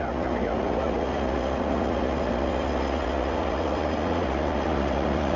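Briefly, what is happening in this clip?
Ford 2300 cc four-cylinder engine running on a Pantone GEET fuel processor, starting up.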